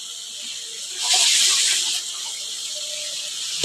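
A pan of tomato masala sizzling faintly, with a brief soft hiss about a second in that fades a second later; otherwise near silence.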